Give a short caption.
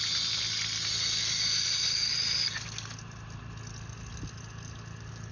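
Outdoor spigot turned on.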